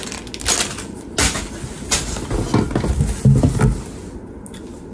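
Items being handled and lifted out of a cardboard shipping box: a few sharp knocks and clicks of boxed goods and packaging, with a brief low murmur of a voice about three and a half seconds in.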